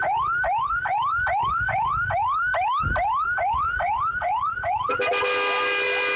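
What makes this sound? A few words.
siren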